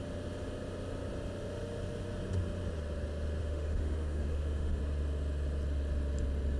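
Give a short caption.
The engine of a 2015 Can-Am Spyder RT three-wheeled roadster, a Rotax 1330 inline three-cylinder, running while the trike is ridden on the road.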